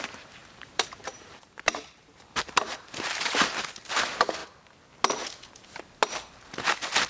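A sharp axe blow into a dead conifer trunk with a low thud at the start, then a few woody cracks. After that comes snowshoes crunching in snow as a boot stomps on the felled, branchy trunk, with twigs snapping and a sharp crack near the end.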